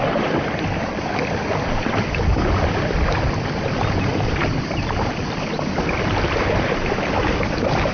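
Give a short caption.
Water lapping and splashing close around an inflatable kayak's hull as it is paddled along a calm river, a steady crackling wash.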